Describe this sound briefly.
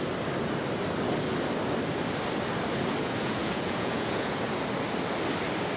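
Ocean surf: a steady, even wash of breaking waves.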